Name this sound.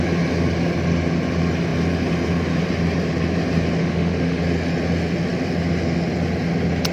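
combine harvester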